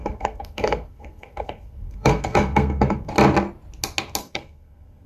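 Irregular clicks and knocks from hands handling small plastic hardware, in uneven clusters, the loudest and densest about two and a half to three and a half seconds in.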